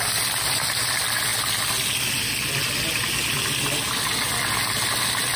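Marinated mullet pieces frying in hot oil in a steel pan: a steady sizzle with fine crackles as more pieces go into the oil.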